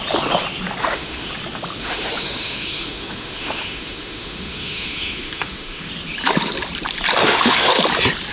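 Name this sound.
dog splashing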